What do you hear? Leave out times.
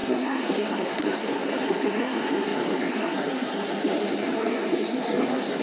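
DC TIG (argon) welding arc on thin 0.8 mm sheet at about 50 A, run without filler wire along a corner joint: a steady hiss with an even electrical hum.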